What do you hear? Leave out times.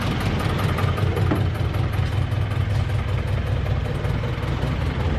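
Jeepney engine running with a steady low rumble, heard from inside the open passenger cabin.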